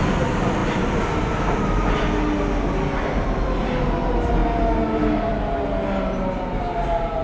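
Nagoya subway 5050-series train running, its GTO-VVVF inverter still on the original, unmodified software. The inverter whine is several tones falling slowly in pitch over the rumble of wheels and track, as the train slows.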